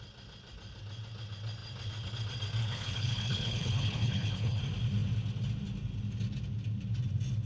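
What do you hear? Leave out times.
Small diesel locomotive of a park railway approaching and passing close by.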